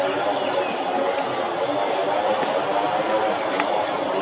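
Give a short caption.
Steady, high-pitched chorus of insects such as crickets or cicadas.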